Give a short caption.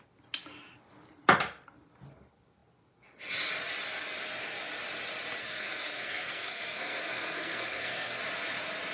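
A few faint handling sounds and one sharp knock.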